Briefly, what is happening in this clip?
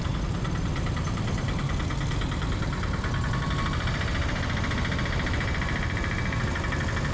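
Steady engine and road noise from a vehicle being driven, a constant low rumble with no pauses.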